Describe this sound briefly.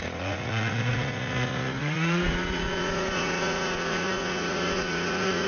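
Mitsubishi TL23 23 cc two-stroke brush-cutter engine running.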